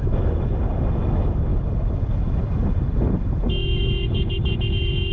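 Steady rumble of wind and road noise from travel on a road, with a vehicle horn sounding about two-thirds of the way in, stuttering briefly and then held.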